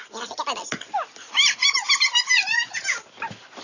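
Young children squealing and giggling in high, wavering cries, with a fast shaky laugh in the middle. A single sharp knock comes just before a second in.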